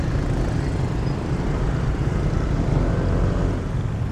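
City street traffic: motorbike and car engines running with a steady low road rumble.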